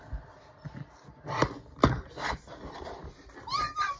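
A few separate sharp knocks and bumps of handling on a floor, spread over the seconds. Just before the end comes a short, rising, squeaky call.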